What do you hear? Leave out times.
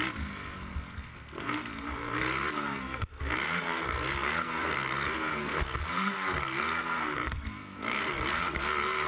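Honda TRX300EX quad's single-cylinder four-stroke engine revving hard and constantly rising and falling in pitch as the rider works the throttle and gears around a motocross track, with brief drops when the throttle is closed.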